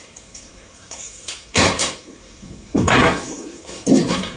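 Metal pan supports being set down and fitted onto a stainless-steel gas hob: three short clunks of metal on metal, about a second apart.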